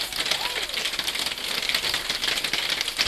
Underneath the roof of one of the park stores - heavy rain
international sound scapes - topographic field recordings and social ambiences